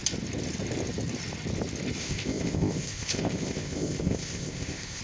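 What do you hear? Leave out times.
Wind buffeting a phone's microphone while riding along a road: an uneven, gusting rush with scattered faint clicks and rattles.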